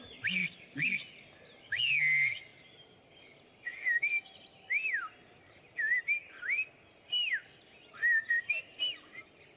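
A man whistling imitations of bird calls: a string of short sliding whistles, some rising and some falling, about one a second, with a few breathy puffs in the first couple of seconds.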